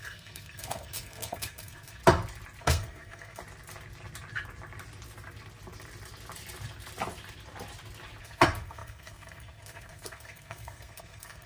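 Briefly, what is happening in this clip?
Eggs cracked against the rim of a frying pan, giving several sharp knocks, over the steady sizzle of eggs frying in the hot pan.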